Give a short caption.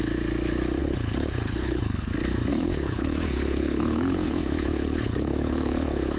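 KTM 450 four-stroke single-cylinder dirt bike engine running under load on a trail ride, heard on board, with the throttle opening and easing off.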